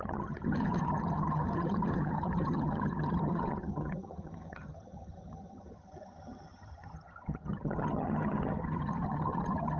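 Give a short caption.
Underwater scuba diving.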